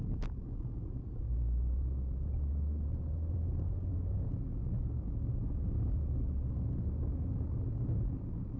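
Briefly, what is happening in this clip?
Steady low rumble of road and engine noise inside a moving Maruti Suzuki WagonR, picked up by the dashcam in the cabin, swelling and easing a little.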